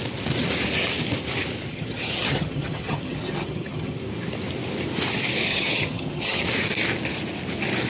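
Eggplant leaves rustling and crinkling in several short bursts as a hand pushes through and handles the plants close to the microphone.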